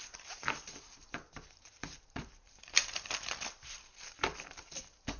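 Oracle cards being shuffled and handled by hand: an irregular run of quick flicks, taps and rustles of card stock.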